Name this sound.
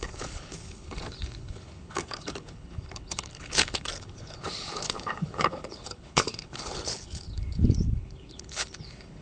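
blowtorch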